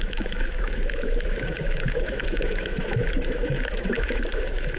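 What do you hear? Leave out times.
Water moving around an underwater camera as it swims over a shallow reef: a muffled sloshing and gurgling, with a dense crackle of tiny clicks throughout.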